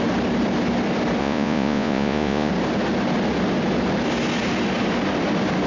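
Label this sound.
metro train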